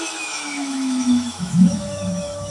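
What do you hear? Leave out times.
CNC router spindle whining at a steady speed.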